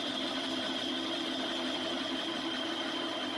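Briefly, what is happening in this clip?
Metal lathe running steadily while a boring bar cuts inside a spinning metal workpiece.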